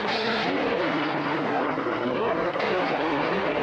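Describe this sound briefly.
Loud, steady rumble and clatter of heavy construction machinery.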